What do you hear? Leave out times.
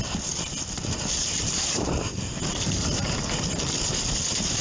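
Enduro mountain bike riding fast down a wet, muddy trail: a steady rush of tyres through mud and standing water, with constant rattling and knocking as the bike hits bumps and roots.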